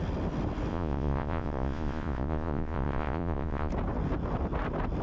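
Loud, steady wind noise buffeting the microphone on a moving bike, a dense low rumble with a few brief crackles.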